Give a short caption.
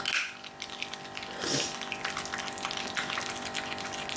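A Jack Russell terrier chewing a raw squirrel carcass with its guts intact: irregular wet smacks and crunches of meat and small bones, some louder than others, over a steady hum.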